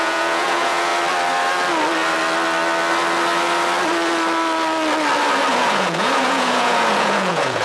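Yamaha R1 inline-four motorcycle engine in a lightweight Seven-style track car, heard from onboard, held at high revs for the first half. The revs then fall twice, jumping back up at the end of each fall, as it shifts down approaching a corner.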